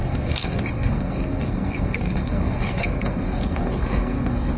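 A man chewing a bite of a fish taco in a toasted flour tortilla, with scattered small crunches and mouth clicks, inside a car's cabin.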